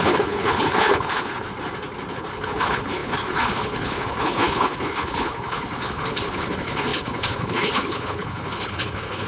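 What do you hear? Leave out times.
16 hp compact tractor engine running steadily under load while driving a 24-blade rotavator through dry soil, with a dense rapid clatter throughout.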